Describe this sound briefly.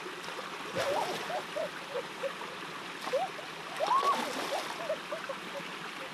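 Stream water running steadily over rocks.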